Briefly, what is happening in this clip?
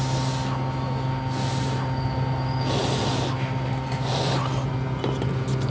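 Hot air rework station's blower running with a steady hum.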